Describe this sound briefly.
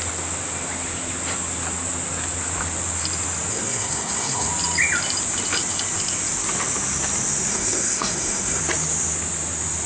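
Steady high-pitched drone of insects in chorus.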